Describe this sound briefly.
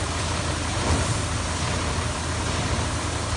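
Truck-mounted water-well drilling rig running steadily, with a constant low engine hum under a hiss and splash of water blown up out of the newly struck borehole and pouring from a discharge pipe into the mud pit.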